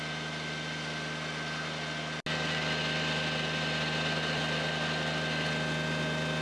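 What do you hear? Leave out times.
Compact farm tractor's engine running steadily, in several spliced stretches whose pitch shifts a little at each join.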